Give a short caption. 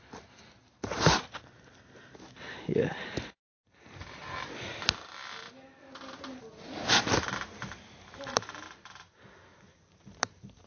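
Scattered sharp knocks, clicks and scrapes of handling and movement.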